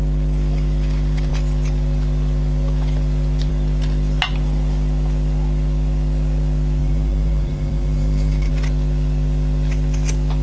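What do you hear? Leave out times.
Steady electrical mains hum throughout, with faint snips of zigzag scissors cutting fabric and a tea bag.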